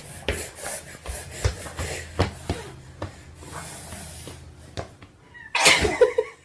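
Scuffing, rustling and small knocks as a toddler and a cat move about the floor. About five and a half seconds in, a short loud vocal burst from the cat.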